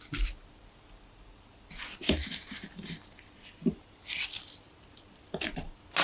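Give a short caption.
Hand tools working rusted screws on an old cast light housing: pliers and a screwdriver clicking and scraping against metal in a series of short, irregular scrapes and clicks.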